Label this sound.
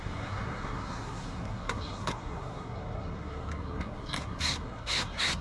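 power drill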